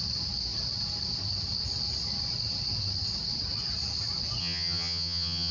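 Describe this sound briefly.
A steady high-pitched insect drone, with scattered faint short chirps and a low rumble beneath it.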